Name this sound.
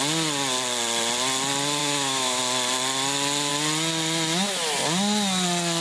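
chainsaw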